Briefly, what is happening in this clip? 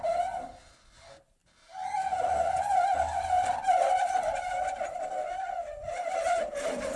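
Aluminium boat hull sliding off its trailer into the water.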